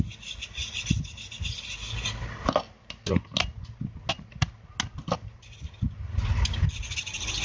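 A brush wet with thinner scrubbing a mobile phone's circuit board and flex cable, a dense scratchy rubbing. About two seconds in it stops for a run of sharp clicks, the first the loudest, as the brush is dabbed on a metal pump-top solvent dispenser, and the scrubbing starts again near the end.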